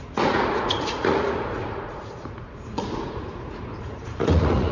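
Tennis racket strikes on the serve, twice: sharp hits just under half a second in and again about four and a half seconds in, each echoing through a large indoor tennis hall, with lighter knocks of the ball in between.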